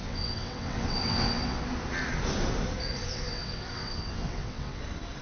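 Indian Railways goods train rolling along the track as it moves away: a steady low rumble from the wagons' wheels on the rails, with thin high wheel squeals coming and going.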